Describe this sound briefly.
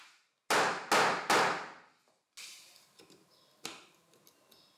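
Metal parts of a hammer drill's gearbox being fitted.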